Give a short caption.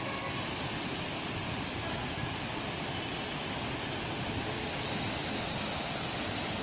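Steady rushing of the flooded Penna river as fast brown water churns past the railway bridge piers.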